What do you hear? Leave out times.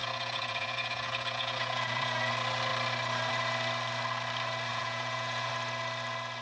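Metal lathe running steadily at about 900 rpm while a homemade boring bar with a high-speed steel bit takes light internal cuts in an aluminium bore: a steady motor and drive hum with several steady tones over a faint cutting hiss.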